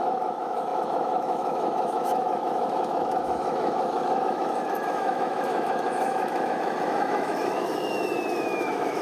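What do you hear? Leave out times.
Radio-controlled model truck or construction machine running with a steady mechanical hum.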